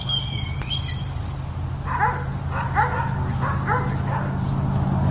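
A dog whining with a couple of high gliding notes, then yipping in a quick run of short calls about half a second apart, over a steady low hum.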